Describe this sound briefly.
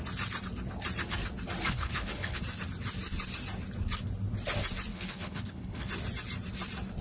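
Spice grinder of Montreal steak seasoning being twisted over meat, giving repeated dry rasping strokes.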